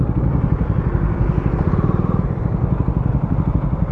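Motorcycle engine running steadily as it is ridden, heard from on the bike, its rapid, even exhaust pulses carrying most of the sound.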